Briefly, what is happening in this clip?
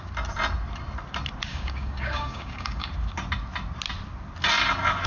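A steel screwdriver tapping and scraping against a 727 transmission's aluminium valve body, working the throttle valve out of its bore a little at a time: scattered small metal clicks.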